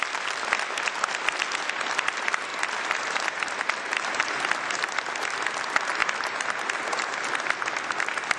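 Large audience applauding: dense, steady clapping that dies down near the end.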